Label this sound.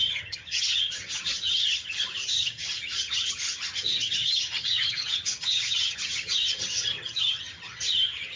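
budgerigar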